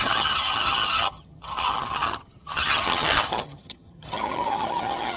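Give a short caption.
Scale RC crawler truck's electric motor and gearbox whining in short throttle bursts with brief gaps while it crawls over rock.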